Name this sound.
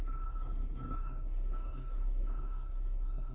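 backup alarm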